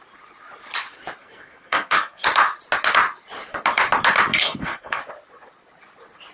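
Wood chisel pressed by hand through a thin wooden strip on a plywood board: a single knock about half a second in, then a quick run of sharp cracks and knocks for about three seconds as the blade cuts the wood.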